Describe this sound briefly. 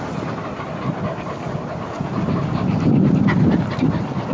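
A dog panting.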